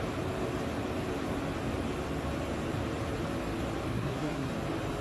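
Water of a small waterfall spilling over a rock ledge into a pond, a steady, even rushing.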